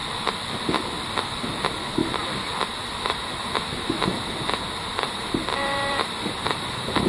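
P-SB7 Spirit Box radio scanning the AM band, giving a steady hiss of static broken by a click about every half second as it jumps from frequency to frequency. A brief pitched tone from a passing station sounds about five and a half seconds in.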